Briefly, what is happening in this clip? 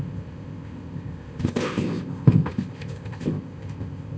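Objects being handled and shifted while an item is taken out of a box.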